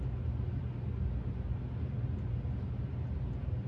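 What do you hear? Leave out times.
A steady low rumbling hum with no pauses or changes, with a couple of faint light ticks.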